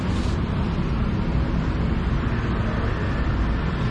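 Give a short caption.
Steady rumble of road traffic passing close by, a continuous low hum with no single vehicle standing out.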